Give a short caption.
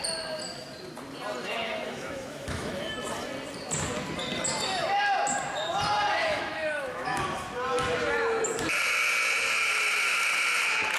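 Indoor basketball game: a basketball bouncing on a hardwood gym floor amid shouting voices, echoing in the hall.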